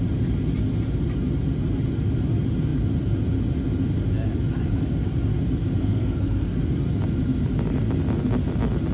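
Steady low roar inside the passenger cabin of a Boeing 737-800 descending on approach: its CFM56-7B turbofan engines and the airflow over the fuselage, with a faint steady hum on top.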